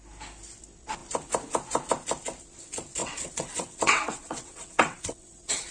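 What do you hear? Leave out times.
Kitchen knife chopping fresh parsley on a wooden cutting board.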